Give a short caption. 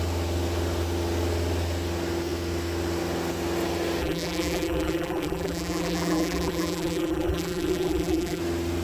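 RV-4 light aircraft's piston engine and propeller droning steadily in cruise flight, heard inside the cockpit.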